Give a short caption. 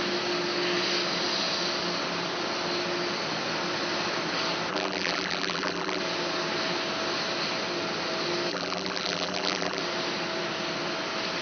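Airbus A330-300's General Electric CF6-80E1 turbofan engines running at taxi power: a steady jet hiss and whine with two steady humming tones underneath.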